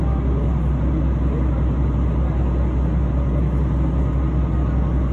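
Passenger ferry's engine running with a steady low drone, heard on board while the boat is under way.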